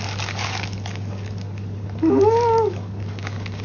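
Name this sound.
plastic wrapper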